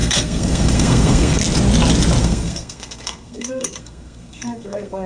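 Sharp plastic clicks and handling sounds as a leg prosthesis with strap buckles is fitted onto a donkey's leg, over a loud low rumble that stops abruptly about two seconds in. Faint voices follow.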